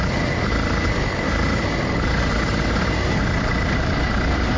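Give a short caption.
Rotax Max Junior two-stroke kart engine under racing load, its pitch sweeping up as it revs out and falling back off the throttle, several times over. A steady high whine runs underneath.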